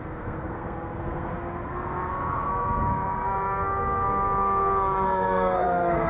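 Nitro-powered O.S. .95 engine on a Value Hobby Tiger RC airplane flying past: the steady engine note grows louder, then drops in pitch about five and a half seconds in as the plane passes.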